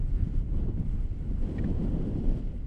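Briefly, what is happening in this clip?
Wind buffeting a selfie-stick camera's microphone in flight under a tandem paraglider: a continuous low rumble that swells and eases in gusts, with a few brief rustles.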